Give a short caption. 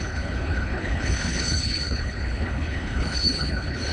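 A train of empty covered hopper grain cars rolling past close by: a steady, loud rumble and rattle of steel wheels on rail.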